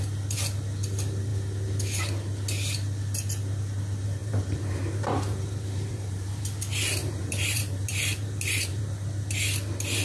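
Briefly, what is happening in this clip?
Hand vegetable peeler scraping strips off a raw carrot in short strokes, often several in quick succession with brief pauses between, over a steady low hum.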